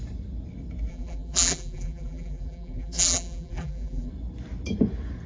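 Mini ratchet turning a thread tap into a drilled-out bolt hole in a Stihl MS361 chainsaw engine case, cutting new threads for a helicoil insert: two short bursts of ratchet clicking about a second and a half apart, with a few faint ticks between.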